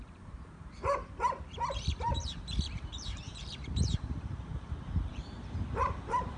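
A dog barking in two short runs: four quick barks about a second in, then three more near the end. Birds chirp between the two runs.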